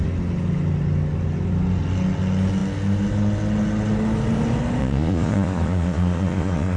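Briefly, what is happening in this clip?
Toyota 22R four-cylinder engine of a pickup racing on ice, heard from inside the cab, its pitch rising and falling with the throttle through the laps.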